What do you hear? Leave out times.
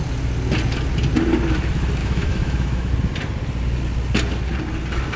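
A Sany SY75 mini excavator's diesel engine running steadily, with scattered sharp clanks and knocks of metal on rock as it works over rubble.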